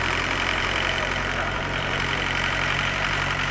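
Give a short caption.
Iseki four-wheel farm tractor's diesel engine idling steadily.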